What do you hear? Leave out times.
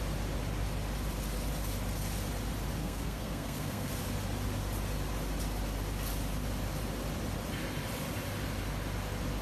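Steady machinery noise with a strong low hum from an automatic painting line in operation.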